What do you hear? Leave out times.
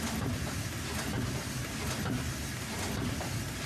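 Ecosystem Quick 76 thermal film laminator running steadily.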